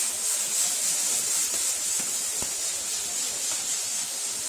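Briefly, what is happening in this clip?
Ground firework catherine wheel burning: a loud, steady, high rushing hiss of spraying sparks.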